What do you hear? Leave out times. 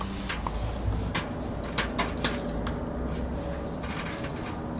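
Dishes and utensils clattering as they are handled.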